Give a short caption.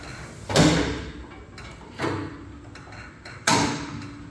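Clunks and knocks of parts being handled during work on a jointer.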